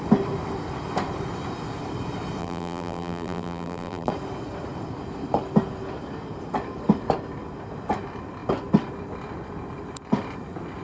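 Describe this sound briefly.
Train running on a heritage railway.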